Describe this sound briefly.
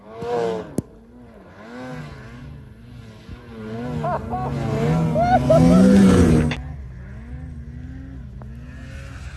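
Snowmobile engines revving unevenly in deep powder, their pitch rising and falling as the throttle is worked.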